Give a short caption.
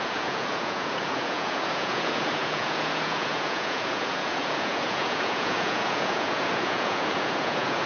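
Steady rushing of small Baltic Sea waves washing onto a sandy shore, an even wash of surf with no separate crashes standing out.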